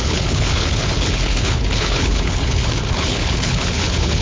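Heavy rain falling on a car's windshield and roof, heard from inside the moving car, over the steady hiss of tyres on the wet road and the hum of the car.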